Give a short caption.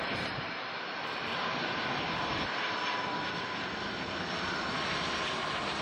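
Twin jet engines of a Boeing 757 freighter on landing approach, a steady loud rushing noise with a faint high whine that slowly drops in pitch as the aircraft comes closer.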